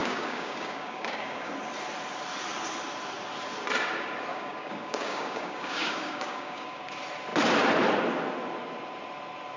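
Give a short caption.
An ice hockey goalie's skates scraping the ice and his pads dropping onto it during crease movement. There are three strong scraping swooshes, each dying away quickly.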